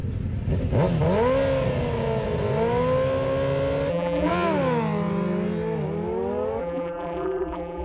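Two sport motorcycles, a Suzuki GSX-R600 and a Kawasaki ZXR750, with inline-four engines revving hard and accelerating away on a drag-strip launch. The engine pitch rises sharply after about a second, drops briefly a little past halfway, then climbs steadily.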